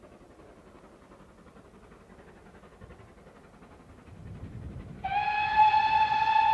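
Steam locomotive GWR 2-8-0T No. 5239 sounds its whistle once, a single steady blast of about a second and a half coming about four and a half seconds in. Before it, the approaching engine makes only a faint low rumble.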